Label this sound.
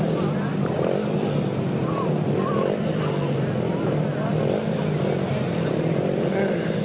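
motorcycle engine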